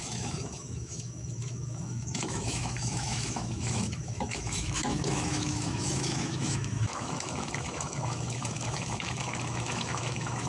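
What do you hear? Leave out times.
Mung bean soup bubbling in a stainless steel pot.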